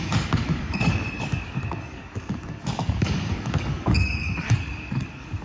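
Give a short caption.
A futsal ball thudding and bouncing on a wooden sports-hall floor, with thuds of a goalkeeper diving and landing.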